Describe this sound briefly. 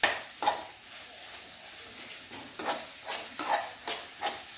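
A metal slotted spoon scraping and clinking against a metal kadai as a thick masala is stirred and fried, with a steady sizzle underneath.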